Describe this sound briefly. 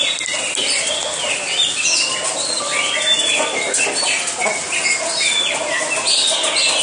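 Many small birds chirping steadily, with a rooster flapping its wings as it moves about.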